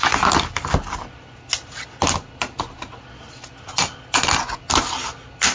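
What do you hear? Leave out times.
Thin wooden panels with finger-joint tabs clattering as they are set down, shuffled and slid across a cutting mat: irregular sharp clicks and knocks with short scrapes between them.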